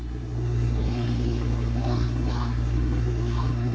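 Small boat outboard motor running steadily, growing louder just before a second in, with a child's high voice over it.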